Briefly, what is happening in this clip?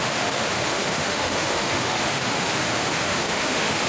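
Floodwater rushing steadily over a tank's overflow weir and churning into white water below, an even, unbroken rush of water.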